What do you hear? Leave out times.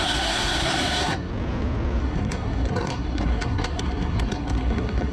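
A power tool runs with a whine and a hissing edge.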